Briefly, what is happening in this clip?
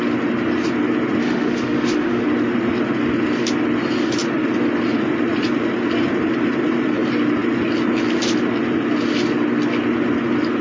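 A steady low drone with faint clicks here and there.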